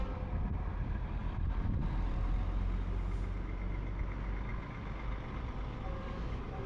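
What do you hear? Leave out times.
Heavy trucks' diesel engines rumbling as a convoy of lorries passes.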